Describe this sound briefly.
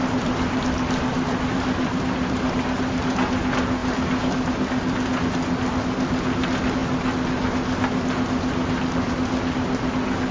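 Steady rain recording, an even hiss of falling rain with faint scattered drop ticks. Under it runs a constant low hum tone, the steady binaural tone of a subliminal track.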